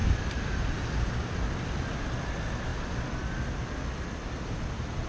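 Wind buffeting the microphone of a camera on a moving bicycle: loud low rumble for the first moment, then easing to a steadier, quieter hiss as the bike slows to a stop. Just before the end a fast, high, even ticking starts.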